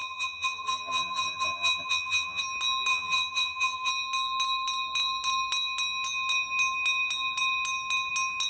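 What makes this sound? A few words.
bell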